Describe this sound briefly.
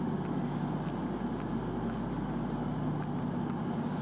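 Class 221 Super Voyager's underfloor diesel engines idling at the platform: a steady drone with a low, even hum.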